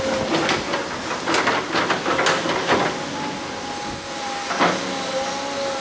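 Tracked excavator working: its engine runs with a steady whine while the boom swings and the bucket is lowered, with repeated clanks and knocks of metal and rubble.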